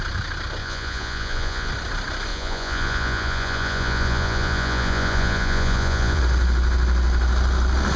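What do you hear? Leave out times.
Land Rover Defender 90 TD5's five-cylinder turbodiesel engine running at low speed, heard close up from the bonnet.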